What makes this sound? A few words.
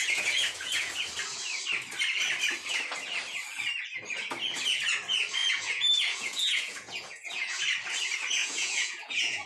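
chicken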